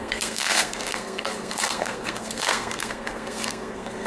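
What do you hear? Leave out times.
A 2019 Topps Gypsy Queen baseball card pack wrapper being torn open and crinkled by hand.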